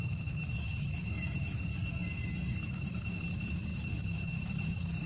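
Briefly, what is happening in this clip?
Steady chorus of insects trilling, holding a few constant high pitches, over a low steady rumble.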